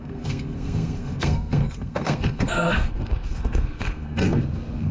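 Handling knocks and thumps as the camera is picked up and moved: a few sharp bumps, with a rustling stretch about halfway through, over a steady low hum.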